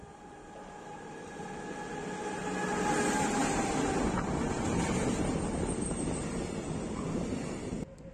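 Freight train hauled by a ČD Cargo electric locomotive approaching and rolling past close by, growing steadily louder with a faint whine, then a loud rush and rumble of covered freight wagons going by. The sound cuts off suddenly near the end.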